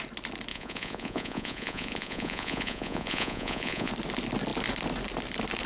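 Dense, irregular crackling that starts very faint and grows steadily louder.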